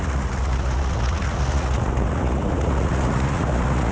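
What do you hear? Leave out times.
Wind rushing over the microphone of a head-mounted action camera as a skydiver flies under an open parachute.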